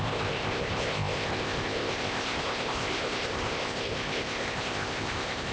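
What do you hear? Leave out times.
Fast-flowing rainforest creek rushing loudly and steadily, a dense unbroken water noise.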